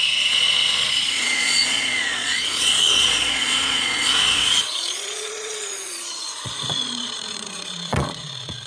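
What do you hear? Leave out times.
Electric angle grinder cutting through a beef leg bone: a high, gritty cutting noise over the motor's whine, which sags in pitch under load.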